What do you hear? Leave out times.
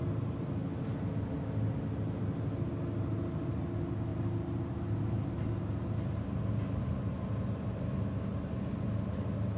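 Diesel engine of a Terex mobile crane running steadily while it holds the tower crane's counterweight jib on its hook.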